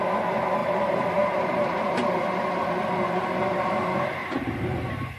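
Y-axis drive of a home-built CNC mill moving the table: the motor runs with a steady whine through a timing belt and ball screw. It gives a brief lower rumble about four and a half seconds in, then stops about five seconds in.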